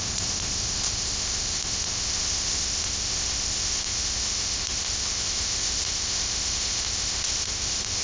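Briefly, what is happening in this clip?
Recording noise only: a steady low electrical hum and a high hiss.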